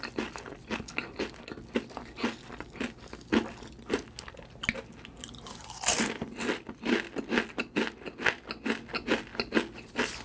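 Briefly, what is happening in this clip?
Close-miked chewing of crispy fried food: a dense run of crisp crunches and bites.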